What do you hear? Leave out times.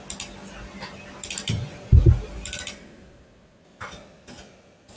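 Computer mouse clicks and keyboard key presses in short quick clusters.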